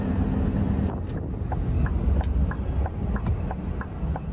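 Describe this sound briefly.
Scania V8 lorry engine running at low speed.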